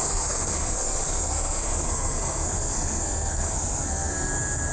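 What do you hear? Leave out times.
Steady rush of air-conditioning and equipment-cooling airflow inside a parked Boeing 777-200 with its systems powered, over a low rumble.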